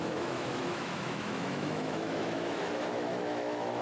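Diesel engines of a pair of diesel-electric locomotives heading a container train, running steadily as they pass close by, over a broad rumble from the train. The engine note strengthens about three seconds in as the locomotives draw near.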